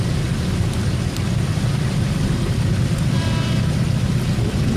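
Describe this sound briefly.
Horn of an approaching KRL commuter electric train (ex-Japanese 205 series).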